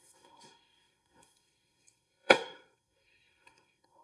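A single sharp knock of cookware about two and a half seconds in, dying away with a brief ring, as a frying pan is brought to a serving plate. Otherwise quiet, with only faint handling sounds.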